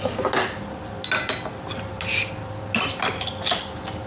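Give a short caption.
Scattered sharp clicks and clinks of glass and metal on a serving tray as a shot glass is set down and a metal bottle opener is worked against the cap of a glass beer bottle.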